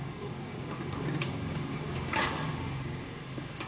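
Metal wire tongs clinking against a stainless steel pot while plastic baby toys are moved about in the water: a light clink, then a sharper, louder clink with a brief ring about two and a half seconds in.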